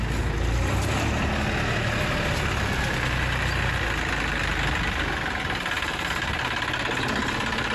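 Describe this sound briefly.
Massey Ferguson tractor's diesel engine running as the tractor pulls a hitched straw reaper out, its level swelling and dipping a little with the throttle.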